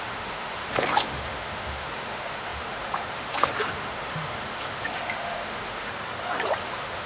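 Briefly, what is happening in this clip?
Steady trickling of water in a fish tank holding salmon trout.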